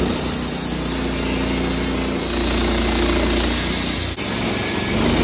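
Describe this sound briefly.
Wood-Mizer LT15 portable band sawmill running, its engine and band blade sawing through a Douglas fir log. The steady machine noise changes abruptly several times.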